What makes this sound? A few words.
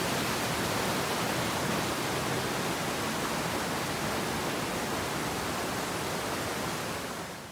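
stream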